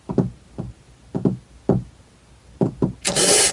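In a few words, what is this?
tapping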